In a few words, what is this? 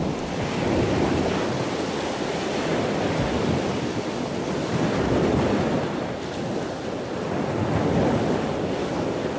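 ocean surf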